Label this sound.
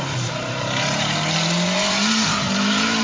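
race car engine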